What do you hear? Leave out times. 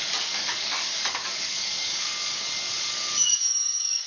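Automated window-frame production machinery with pneumatic cylinders running, heard as a steady loud hiss.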